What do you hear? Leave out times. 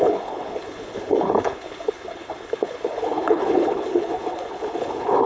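Underwater sound through a camera's waterproof housing as a spearfisher dives.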